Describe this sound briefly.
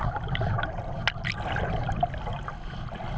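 Strong wind rumbling on an action camera's microphone.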